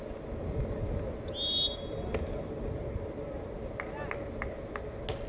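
A referee's whistle sounds once briefly, then a beach volleyball is struck five times over a few seconds: the serve and the contacts of a rally. Steady low background hum of the venue throughout.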